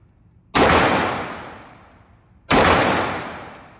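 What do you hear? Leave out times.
Handgun fired slowly, shot by shot, at an indoor range.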